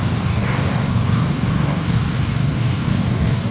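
Steady low rumbling background noise outdoors with no distinct event in it.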